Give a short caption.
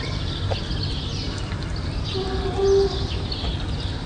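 A domestic cat eating wet food, a steady run of small wet chewing and smacking clicks, with a few faint bird chirps over a low outdoor rumble.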